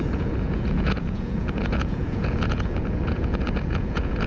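Steady, loud wind rumble buffeting the microphone of a camera on a moving road bike, riding at speed in a group.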